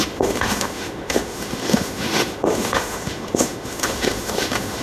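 Wooden spoon stirring a crumbly flour, egg and melted-butter dough mix in a stainless steel bowl: soft scraping with a few irregular sharp knocks of the spoon against the bowl, the loudest about two and a half seconds in.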